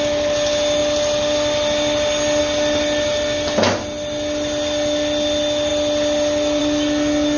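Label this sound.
spray gun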